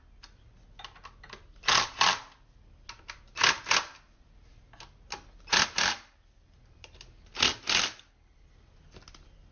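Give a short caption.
Hercules 20V cordless drill-driver run in about eight separate bursts, backing out screws.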